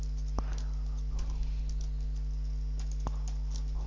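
Computer keyboard typing: irregular keystrokes, a few clicks a second, over a steady low hum.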